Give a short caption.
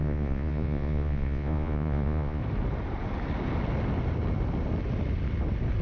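Electric all-terrain skateboard rolling over gravel: a steady rumble of its air-filled tyres on the stones, with wind buffeting the microphone and a faint, steady high whine from the belt drive.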